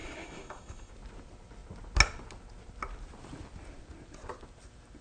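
Small metal clicks of hand tools pushing down the springs of a Hurst four-speed shifter in its assembly jig. There is one sharp click about two seconds in, then a smaller one and a few faint ones.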